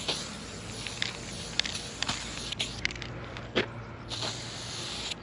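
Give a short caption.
Aerosol spray paint can hissing as paint goes onto a wall: mostly short bursts, with a few longer steady sprays.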